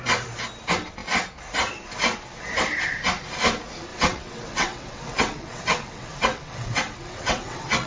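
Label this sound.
matches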